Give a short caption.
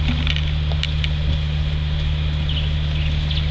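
A steady low hum.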